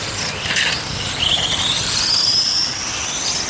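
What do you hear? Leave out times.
Several 1:8 scale electric RC racing cars' motors whining at high pitch, the whine rising and falling over and over as the cars accelerate out of corners and brake into them.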